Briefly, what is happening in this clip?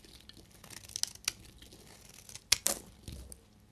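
A snap-off utility knife blade shaving and cutting into a dry bar of soap: a steady run of short scraping strokes with sharp crunchy cracks as curls and flakes break off.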